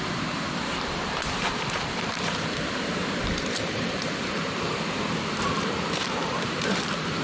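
Open wood cooking fire crackling, with a few sharp pops about one, two and six seconds in, over a steady rushing noise of a river.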